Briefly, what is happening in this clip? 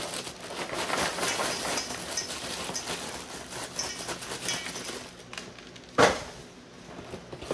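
Dry cereal pouring from plastic liner bags into a stainless steel mixing bowl, pattering against the metal, with the plastic bags crinkling. Several sharp knocks stand out, about five across the stretch.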